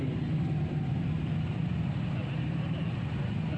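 Motorcycle engines idling, a steady low drone, under the chatter of a street crowd.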